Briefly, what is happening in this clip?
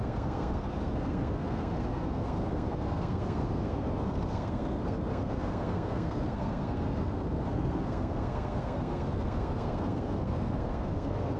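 Steady road and wind noise of a car driving at speed: an even rumble of tyres and rushing air, heaviest in the low end, with no changes.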